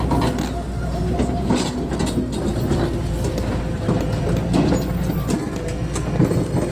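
Tractor engine running as it pulls a loaded trailer of earth and rock over rough ground, with the trailer rattling and clanking over the bumps.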